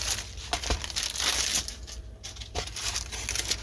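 Clear plastic wrapping on a rolled diamond painting canvas crinkling in scattered crackles as the canvas is handled and unrolled, with a brief lull a little past the middle.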